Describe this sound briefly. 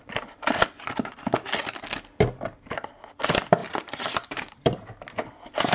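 Foil trading-card packs crinkling and rustling as they are handled and pulled from their box, in irregular bursts of crackle with short pauses.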